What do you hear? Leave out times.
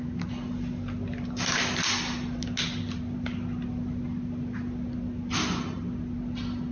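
VFC Mk18 Mod1 gas blowback airsoft rifle firing.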